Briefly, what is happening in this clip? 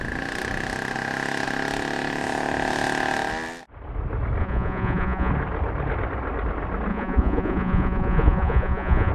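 Moki radial engine of a giant-scale RC Focke-Wulf Fw 190 running.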